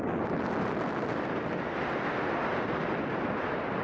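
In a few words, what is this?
wind and skis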